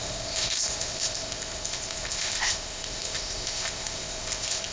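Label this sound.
raw liver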